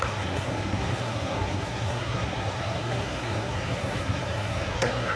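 A wooden spoon scrapes chopped chicken out of a metal bowl into a pot of boiling gumbo, with two sharp knocks of spoon on bowl, one just after the start and one near the end. Under it runs a steady rushing noise with a low hum.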